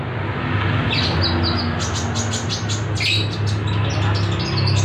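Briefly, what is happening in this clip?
Caged olive-backed sunbird (konin) and lovebird calling against each other.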